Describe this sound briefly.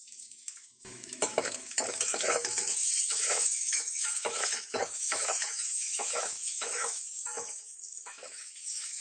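Garlic sizzling in hot oil in a metal pot while a spatula scrapes and taps the pot bottom as it is stirred; this is the sautéing of aromatics.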